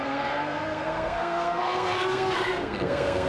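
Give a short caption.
Race-prepared Jaguar XJ-S V12 engine under hard acceleration, its pitch climbing steadily as it grows louder.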